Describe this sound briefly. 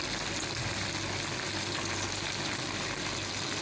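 Chicken breasts frying with lemon halves and onion in bubbling hot oil: a steady, even sizzle.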